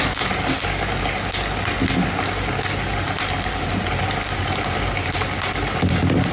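Mustard and cumin seeds spluttering in hot groundnut oil in a small stainless steel kadai: scattered sharp pops, thickest at the start and thinning out. A dull knock about six seconds in.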